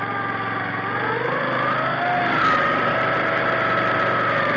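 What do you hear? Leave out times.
Argo amphibious ATV engine revving hard under load, climbing out of a deep muskeg hole.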